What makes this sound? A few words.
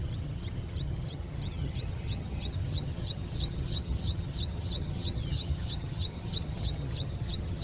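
bird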